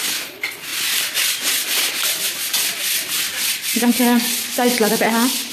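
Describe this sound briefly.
A steady, scratchy rubbing noise, high and hissy, with a fast even texture.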